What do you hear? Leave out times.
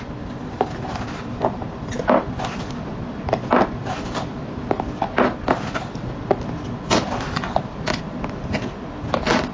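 Glass storage jars, bamboo lids and plastic laundry containers being handled: an irregular series of sharp clicks, taps and knocks as lids are lifted, set down and closed, with two brief silent breaks.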